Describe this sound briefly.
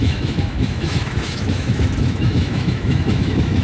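An Amtrak passenger train's bilevel Superliner cars roll past at speed, wheels rumbling and clicking over the rail joints.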